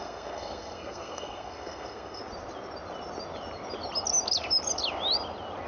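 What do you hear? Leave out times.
Dunnock singing.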